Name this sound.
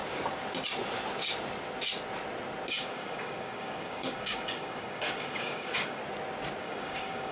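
kitchen knife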